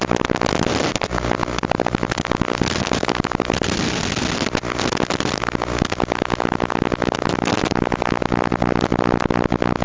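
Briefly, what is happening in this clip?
Small FPV racing quadcopter's motors whining, their pitch rising and falling with the throttle, under constant heavy crackle.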